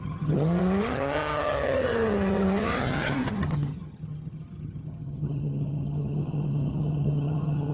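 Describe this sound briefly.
Superbike inline-four engines revving hard in a drag race, in two long bursts whose pitch swings up and down.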